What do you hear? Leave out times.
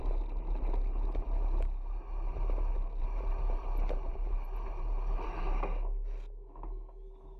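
Mountain bike riding over a gravel dirt track: knobby tyres crunching and the bike rattling and clicking over the rough surface, with a low wind rumble on the handlebar camera.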